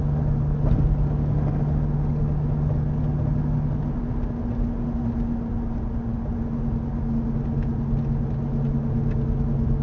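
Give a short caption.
Steady droning vibration noise from the front of a 2014 Nissan Xterra while driving, heard in the cabin over road rumble. The owner found it was not coming from the engine, transmission, wheels or tires.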